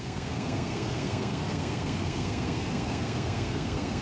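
Small waterfall pouring into a rock pool: a loud, steady rush of falling water, heaviest in the low end.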